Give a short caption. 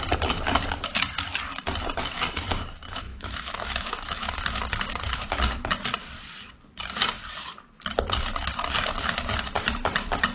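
Wire balloon whisk beating thick cream cheese batter in a stainless steel bowl: fast, continuous ticking and scraping of the wires against the metal.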